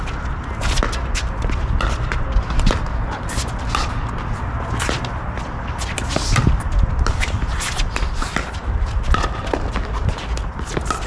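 Pickleball rally: paddles hitting a plastic pickleball back and forth, sharp pocks about once a second, with shoes scuffing on the hard court between shots.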